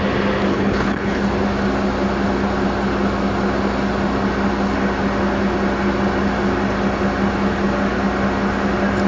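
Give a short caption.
Heuliez GX 137 city bus standing at idle, its engine and auxiliaries running with a steady hum.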